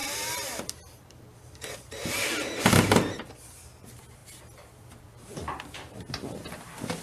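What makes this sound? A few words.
cordless drill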